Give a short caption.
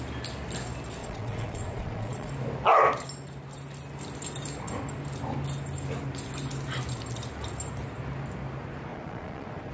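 Dog giving short yips and whimpers while playing with a ball.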